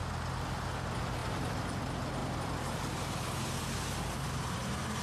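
Flatbed car-carrier truck's engine idling steadily, rising in pitch near the end as the truck begins to pull away.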